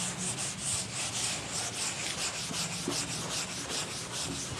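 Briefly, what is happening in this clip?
Chalkboard duster wiping chalk off a board, a steady dry scrubbing of quick back-and-forth strokes.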